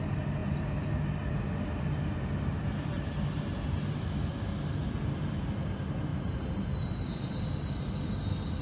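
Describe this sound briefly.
E5 and E6 series shinkansen train running alongside the platform as it brakes to a stop.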